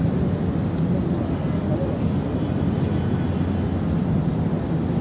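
Steady low rumble of outdoor city background noise, with no single event standing out.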